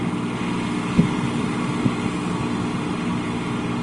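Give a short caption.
An engine running steadily at a constant pitch, like an idling engine, with a few brief clicks.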